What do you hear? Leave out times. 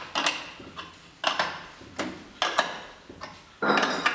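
Sharp metallic knocks and clanks as the pipe clamps of a hydraulic butt fusion welding machine are tightened with a wrench.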